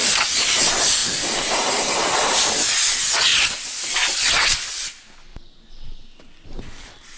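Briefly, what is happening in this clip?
Angle grinder with a thin flap disc grinding weld spatter off a welded steel repair: a loud steady hiss with brief dips as the disc is eased off.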